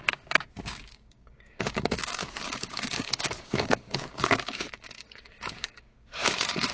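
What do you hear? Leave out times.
Clutter being pulled by hand out of a car's center-armrest storage bin: an irregular clatter and rustle of dog leashes, their clips and plastic-wrapped packets knocking against the plastic walls, in bursts with short pauses.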